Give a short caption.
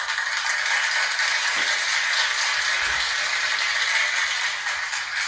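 Applause.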